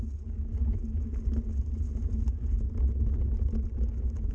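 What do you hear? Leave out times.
Mountain bike rolling fast over a leaf-covered dirt singletrack, picked up by a camera mounted on the bike: a heavy, continuous low rumble of wind and vibration on the microphone, tyre noise, and many small clicks and rattles as the bike runs over bumps and roots.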